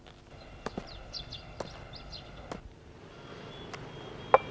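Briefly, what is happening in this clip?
Footsteps of two people walking, in irregular sharp steps, with small birds chirping.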